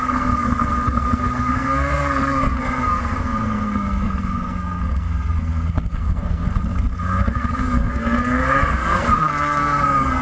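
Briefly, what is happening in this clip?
Racing kart's engine heard onboard, revving up and dropping back several times as the kart accelerates along the straights and lifts for the corners, over a steady low rumble.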